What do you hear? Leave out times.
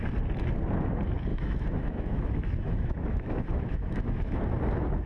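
Wind rushing over a chest-mounted GoPro's microphone while riding a bicycle: a loud, steady rumble with no pauses.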